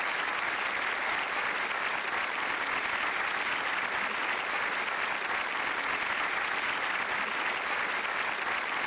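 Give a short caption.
An audience applauding: a steady wash of many hands clapping that holds at an even level.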